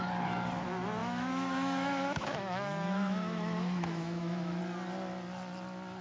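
Several side-by-side UTV engines racing at full throttle, their notes rising and falling as the drivers work the throttle. There is a sharp crack about two and a half seconds in, and the sound fades toward the end.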